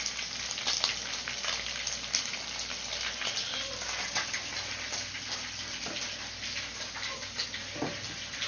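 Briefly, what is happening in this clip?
Whole fish frying in hot oil in a skillet: a steady sizzle with frequent small crackling pops.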